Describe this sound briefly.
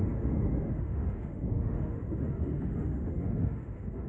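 Wind rushing over the microphone with the steady rumble of a Trek Top Fuel 8 mountain bike's tyres rolling over a leaf-strewn dirt trail.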